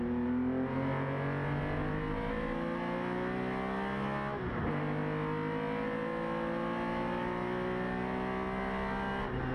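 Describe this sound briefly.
Porsche 911 RSR's flat-six racing engine heard from inside the car at full throttle, its pitch climbing through the gears with several quick upshift breaks.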